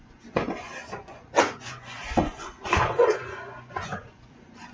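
A box being opened by hand and its packaging handled: irregular rustling and scraping with about five sharp knocks, then a longer rustle near the end.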